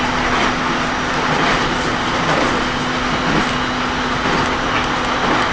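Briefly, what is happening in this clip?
E721 series 500 sub-series electric train running along the line.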